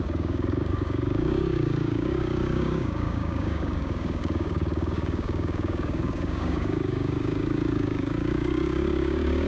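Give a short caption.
Off-road dirt bike engine running hard under throttle.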